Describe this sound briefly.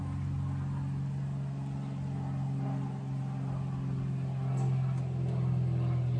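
A steady low engine hum that grows gradually louder, with a couple of faint light ticks.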